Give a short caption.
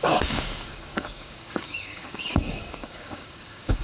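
Heavy thuds of sawn log rounds being set down on the forest floor.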